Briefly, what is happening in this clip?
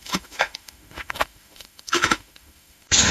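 Wooden spoon stirring thick cooked sambar rice in a stainless steel Instant Pot inner pot, knocking and scraping against the metal: soft irregular clicks.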